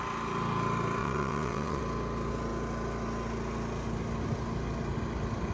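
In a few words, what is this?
generator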